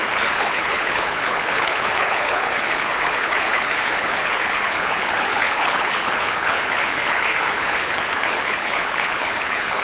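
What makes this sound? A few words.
audience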